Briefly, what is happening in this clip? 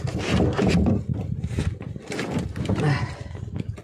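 Handling noises on a small wooden outrigger boat.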